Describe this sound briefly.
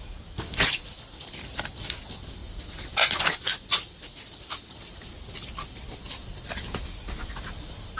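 Fingertips pressing, poking and pulling glossy slime in a plastic ice cube tray, giving irregular clusters of sharp crackling clicks and pops, with quieter stretches between.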